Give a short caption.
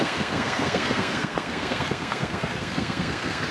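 Wind buffeting the microphone over the wash of waves on the shore.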